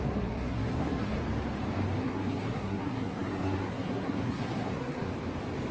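Steady street ambience, mostly a low traffic rumble, with no distinct events standing out.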